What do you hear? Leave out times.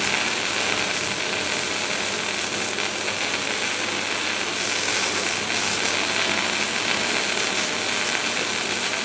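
Wire-feed welding arc crackling and sizzling steadily as it lays a full-penetration butt weld around a large steel tube.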